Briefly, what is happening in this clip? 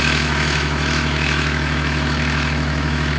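LS MT122 sub-compact tractor's 22 hp diesel driving a PTO wood chipper, running with a steady note.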